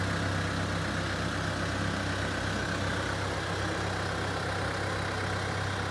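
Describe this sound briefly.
A heavy diesel engine idling steadily.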